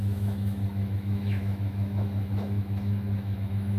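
A steady low machine hum, a motor or engine running, pulsing slightly a few times a second.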